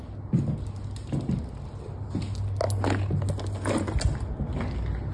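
Footsteps on a hardwood floor with a phone being handled, a soft knock about every half second and one sharp click a little over two and a half seconds in, over a low steady hum.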